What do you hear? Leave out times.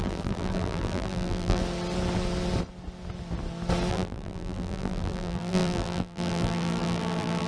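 Quadcopter drone's motors and propellers running with a steady whine, heard from the drone's own camera.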